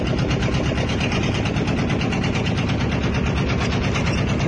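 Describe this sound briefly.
Boat engine running steadily with a fast, even pulsing.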